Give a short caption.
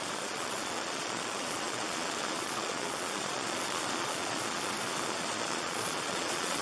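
Steady rush of a small jungle waterfall and stream.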